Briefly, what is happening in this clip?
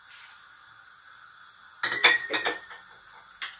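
A few knocks and clatters as the blender jug is handled and lidded.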